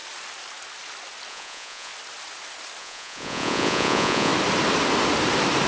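Shallow stream rippling over stones, a soft hiss. About three and a half seconds in it changes abruptly to the much louder, deeper rush of whitewater churning through a narrow rock gorge.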